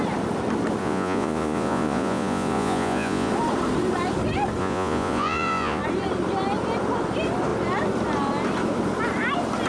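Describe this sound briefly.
Steady rushing noise, with several short high-pitched calls that glide up and down.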